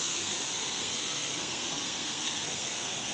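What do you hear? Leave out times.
Water pouring over a low concrete weir and churning below it: a steady, unbroken rush.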